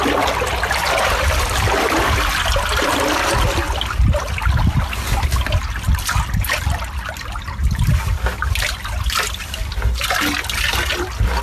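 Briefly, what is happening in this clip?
Muddy rainwater gushing and swirling out through a blocked drain that has just been cleared, splashing in uneven surges.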